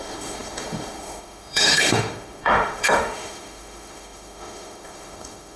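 A metal utensil clanking against a cooking pot while the peas are stirred in: one ringing clatter about one and a half seconds in, then two sharp knocks about a second later. Under it is a faint hiss from the simmering pot of rice.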